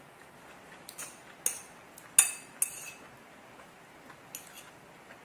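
Metal chopsticks clinking against a ceramic plate: several sharp clinks between about a half and two and a half seconds in, the loudest in the middle with a short ring, then one light tap later.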